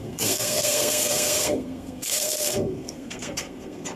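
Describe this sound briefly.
Stick-welding (shielded metal arc) arc crackling and buzzing in five short bursts as tack welds are struck at a steel pipe-to-elbow joint, with a steady background hum between them.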